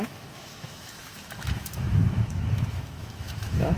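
Wind gusting on the microphone: a low, uneven rumble that starts about halfway through and grows louder, with a few faint clicks just before it.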